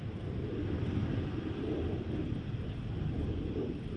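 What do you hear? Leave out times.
Wind rumbling steadily on the camera microphone.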